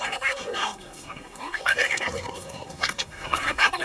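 Several children's high-pitched voices chattering and calling out excitedly, without clear words.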